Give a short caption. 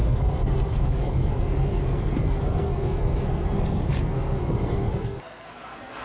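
Steady rumble of a car's engine and tyres on the road, heard from inside the cabin.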